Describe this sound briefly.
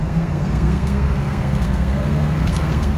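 Scania DC9 diesel engine of a Scania L94UB single-deck bus heard from inside the saloon.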